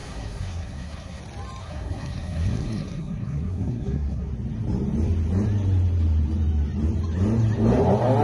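Subaru WRX's turbocharged flat-four engine idling and then being revved repeatedly at the drag-strip start line, each rev a rising sweep in pitch, getting louder toward the end with the loudest, highest revs in the last two seconds.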